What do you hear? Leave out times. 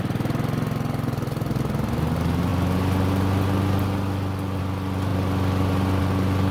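Honda lawn mower's single-cylinder engine starting and running steadily, with a thin steady whine over it, on its first run after a transmission seal repair.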